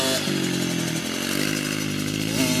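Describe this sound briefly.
Small dirt bike engines running at low, fairly steady speed.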